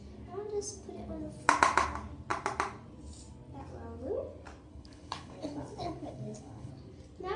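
Young girls talking quietly, with a quick run of sharp knocks and clatter about one and a half seconds in as plastic slime containers are handled.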